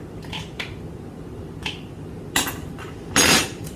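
A spoon and food containers being handled: a few light clicks and knocks, a sharper knock past the middle, and a louder, brief noise about three seconds in.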